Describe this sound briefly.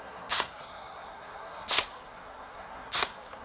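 WE MP5 SD6 gas blowback airsoft gun fired semi-automatic: seven single shots, each a sharp crack of the gas charge and the cycling bolt.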